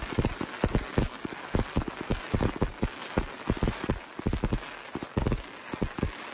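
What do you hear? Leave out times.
Vulcan Cheetah (DA237) firework going off.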